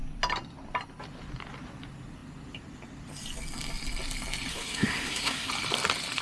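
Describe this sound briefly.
Berner Würstel (bacon-wrapped sausages) going into a hot frying pan on a gas-canister camping stove.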